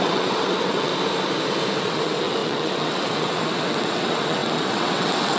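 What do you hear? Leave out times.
Airbus A320-214's CFM56-5B turbofan engines running at taxi idle as the airliner rolls past.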